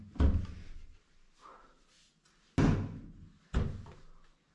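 Wooden kitchen cupboard doors being opened and banged shut: three sharp bangs, about half a second in, near three seconds and again a second later, with a lighter knock at the start.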